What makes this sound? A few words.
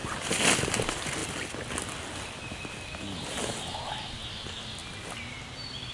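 footsteps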